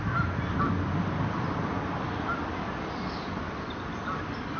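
Outdoor park ambience: a steady low background rumble with a few short distant bird calls, and faint higher chirps near the middle.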